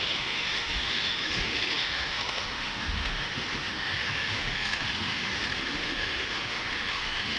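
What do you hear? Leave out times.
HO-scale model train running along the track, heard from a camera riding on it: a steady hissy rolling noise of small metal wheels on the rails and the drive running, with a few soft knocks.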